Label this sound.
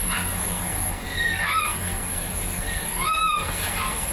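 animal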